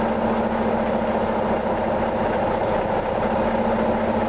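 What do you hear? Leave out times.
Semi-truck diesel engine running steadily at low speed, a constant even drone with no change in pitch.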